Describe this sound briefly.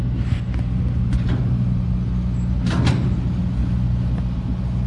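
Freight train of refrigerated boxcars rolling past: a steady low rumble of the cars, with a few sharp clacks from the wheels.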